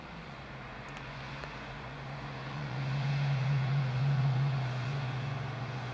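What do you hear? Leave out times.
Engines of a Boeing 777-200ER running as the airliner rolls out after landing and slows to taxi: a steady jet rumble and whine.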